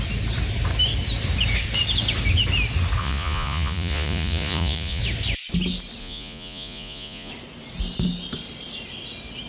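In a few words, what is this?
birds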